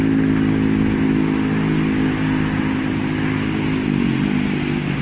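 A motor vehicle's engine running as it passes on the road: a steady hum that drops in pitch about four seconds in, then fades away.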